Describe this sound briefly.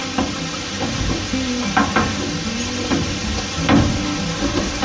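Metal knocks and clinks as an upper control arm's ball joint stud is worked into the steering spindle, metal on metal. There are a few sharp knocks.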